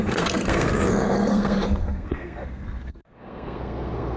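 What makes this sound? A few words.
air conditioner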